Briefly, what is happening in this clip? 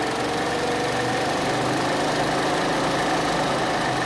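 Go-kart engine running hard at speed, heard close up from the kart.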